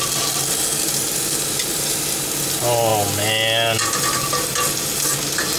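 Shrimp frying with a faint sizzle in a stainless steel skillet on a gas burner as they are stirred, with a couple of light clicks about four seconds in. A man's short hum or vocal sound about three seconds in.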